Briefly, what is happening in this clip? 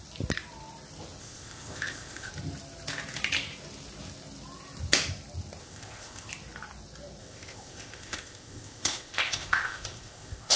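Eggshells being cracked and broken open by hand, one egg after another.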